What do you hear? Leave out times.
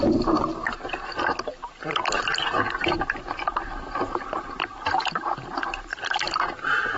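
Sea water sloshing, splashing and gurgling at the surface, heard through a waterproof camera housing that bobs in and out of the water, with irregular surges and sharp knocks.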